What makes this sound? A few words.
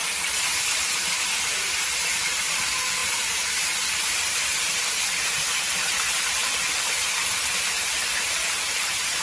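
frying food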